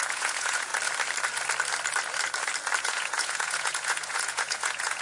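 A large crowd applauding, many hands clapping at an even level.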